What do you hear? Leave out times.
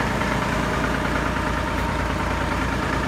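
Tractor engine running steadily, turning the backhoe's PTO-driven hydraulic pump.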